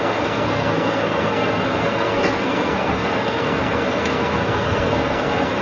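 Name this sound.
milling machine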